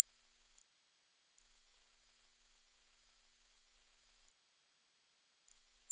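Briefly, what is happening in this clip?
A pure 7881 Hz sine-wave test tone: a single steady high-pitched whistle held at constant level, with nothing else.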